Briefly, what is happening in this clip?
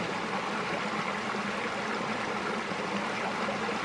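Shallow rocky mountain brook babbling steadily, water rushing over a small cascade between boulders.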